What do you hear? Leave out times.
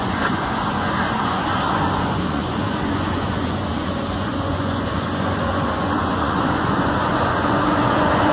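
Road traffic on a busy multi-lane highway.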